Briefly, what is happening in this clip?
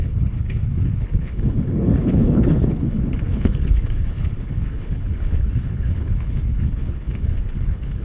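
Wind buffeting a handlebar-mounted camera's microphone and the low rumble of a mountain bike's tyres on a bumpy grass course.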